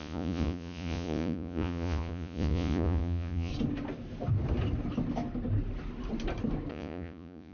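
A person shifting about and settling into a sailboat bunk: rustling of clothes and bedding with irregular soft knocks.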